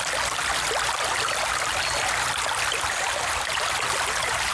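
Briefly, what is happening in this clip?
Aquarium water trickling and bubbling steadily, with many tiny pops and a low hum underneath.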